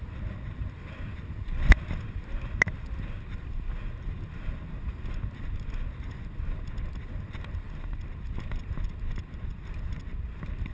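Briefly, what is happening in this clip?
Wind noise on a chest-mounted GoPro HD2's microphone and the rumble of bicycle tyres on brick paving during a fast ride, with a few sharp knocks scattered through.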